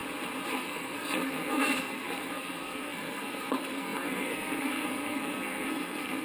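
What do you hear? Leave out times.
Static and interference hiss from a Hallicrafters S-108 tube shortwave receiver's built-in speaker as it is tuned slowly across the 40-meter band.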